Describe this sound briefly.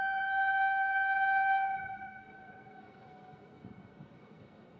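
Horn of the blue MUS 1970 railcar.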